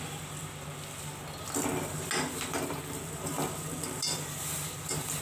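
Crumbled jaggery being pushed by hand from a steel plate into a steel kadhai of warm ghee, with a few sharp metal-on-metal clinks of plate against pan, the loudest about two and a half and four seconds in, over a steady low hum.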